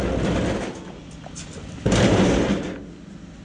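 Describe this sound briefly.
A sheet-metal GrillMaster gas grill being closed, shifted and loaded: repeated clanks, rattles and knocks of its loose metal lid, shelves and body.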